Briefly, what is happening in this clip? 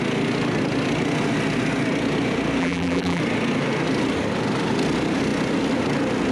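The four-engine go-kart's four small 212cc single-cylinder engines running together under throttle, a steady loud drone heard from onboard the kart.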